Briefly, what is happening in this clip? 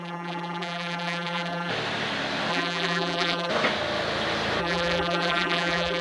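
Engine running steadily, its pitch stepping up and down now and then.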